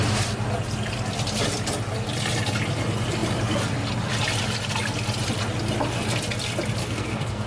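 Water running and splashing in several short, irregular gushes, over a steady low hum.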